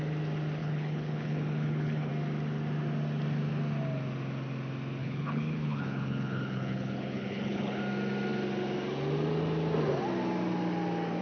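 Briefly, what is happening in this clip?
John Deere 5055 E tractor's three-cylinder diesel engine working hard under load, pulling a loaded trolley through deep mud. Its pitch sags and picks back up a few times as the engine bogs and is pushed again.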